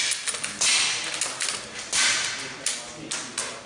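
CO2 lever-action rifle firing three shots about a second apart, each a sharp crack with a hissing tail of released gas, with lighter clicks between and after the shots.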